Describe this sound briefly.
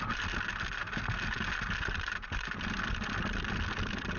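Wooden toboggan sliding downhill over packed snow: a steady rumbling, scraping noise from the runners and the shaking frame, picked up by a camera mounted on the sled.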